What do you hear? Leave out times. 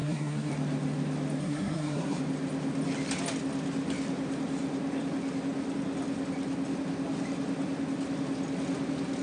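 Motor vehicle running along at steady speed: a continuous engine hum with road noise.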